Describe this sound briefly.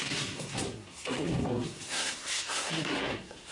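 Sheets of gypsum drywall being handled: the boards scrape and rub against the wall panels and the concrete floor, with irregular knocks and bumps as they are set down and picked up.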